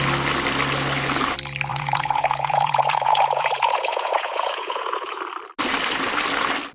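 Thin stream of water running from a miniature pump spout into a small plastic toy watering can, filling it. It cuts off abruptly about five and a half seconds in.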